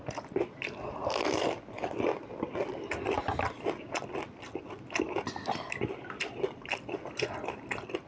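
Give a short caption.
Close-miked crunching and chewing of pani puri topped with green chillies: a steady run of short crackly crunches as the crisp hollow puri shells are bitten and chewed.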